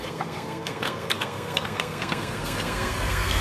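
Small clicks and rattles of a key turning in the lock of a small box and its lid being opened, with a low rumble swelling up near the end.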